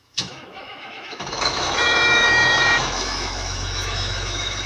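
Caterpillar 966H wheel loader's C11 six-cylinder diesel engine started with the key. A click, about a second of cranking, then the engine catches and settles into a steady idle. A high steady tone sounds over it for about a second as it catches.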